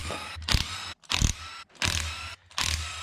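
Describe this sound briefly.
Socket ratchet clicking in a run of short strokes, about seven of them, as the bolts of a Nissan R200 differential's rear cover are undone.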